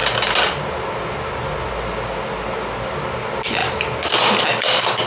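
Small clicks and light clatter of cosmetic pencils being handled. There is one click early on, then a quick run of sharp clicks and knocks in the last two seconds.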